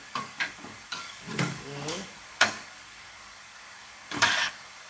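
Metal ladle clinking and knocking against a stainless steel cooking pot during stirring: a few sharp clicks, the loudest about two and a half seconds in, with a short scrape near the end.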